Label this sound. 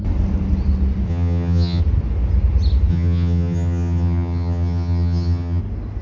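bird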